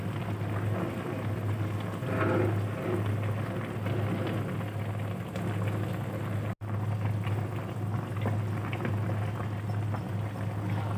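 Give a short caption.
Chicken tamarind soup boiling in a wok, a steady bubbling with many small pops over a low hum.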